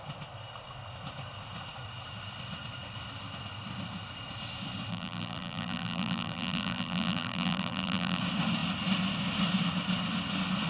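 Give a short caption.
DB Class 628 diesel multiple unit approaching and passing, its underfloor diesel engine running with a low drone.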